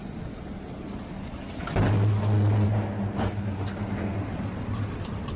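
Storm-force wind and rain, a continuous loud rushing roar. About two seconds in it swells suddenly and a low steady hum joins, which dies away over the next few seconds.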